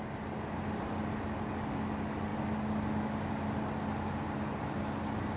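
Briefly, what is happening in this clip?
Outboard boat motor running at a steady speed, an even hum that holds one pitch throughout.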